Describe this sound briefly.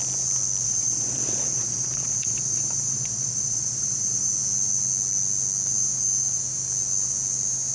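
Insects drone steadily at a high pitch, with a few sharp clicks scattered through.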